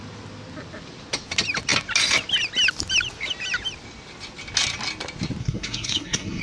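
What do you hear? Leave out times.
Young Easter Egger and Black Copper Marans chicks peeping repeatedly in short high chirps inside their cage.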